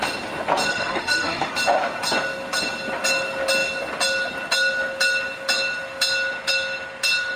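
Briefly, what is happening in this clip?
Class 50 steam locomotive 50 2988 running slowly past.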